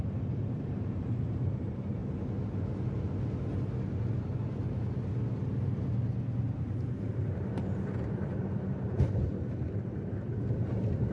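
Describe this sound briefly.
A semi-truck cruising at freeway speed, heard from inside the cab: a steady low engine hum over road noise, with a few brief clicks along the way.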